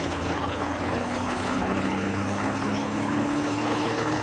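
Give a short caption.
Turbocharged John Deere super stock diesel pulling tractor under full load on a pull. The engine builds.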